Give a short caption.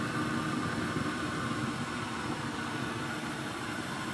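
Waste-oil burner under a converted gas water heater, blown by a hair dryer, dying out after its oil supply is shut off.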